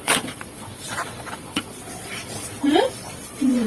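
A single sharp click about a third of a second in, followed by a couple of faint taps; near the end a voice asks "hı? hı?".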